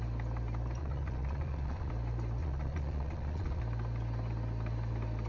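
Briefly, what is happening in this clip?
Heavy diesel engine of earthmoving machinery running steadily.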